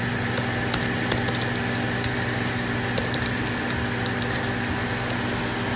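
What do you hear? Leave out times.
Fingers typing on a MacBook Air laptop keyboard.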